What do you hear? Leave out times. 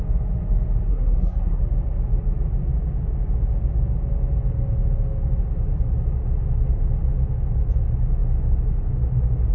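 Engines of a high-speed passenger ferry heard inside its cabin: a steady, loud low rumble, with a faint engine tone that slowly falls in pitch.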